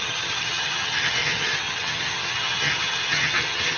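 Handheld rotary tool running with a steady motor whine while grinding down a fungus-damaged toenail, with short rasping scrapes as the bit bites into the nail.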